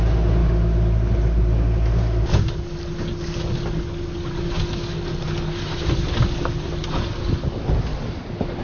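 Boat's outboard motor running under throttle, then pulled back about two seconds in, dropping to a faint idle. Wind on the microphone and water slapping the hull fill the rest.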